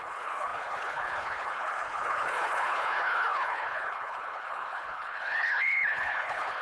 Soundscapes > Urban
Sabado en Praia do Almirante Reis - Madeira, Funchal
Soundscape recording of Rounded Pebble Praia do Almirante Reis - Madeira, Funchal Recorded with a TASCAM DR-40
field-recording, waves, sea, coast, beach, people, madeira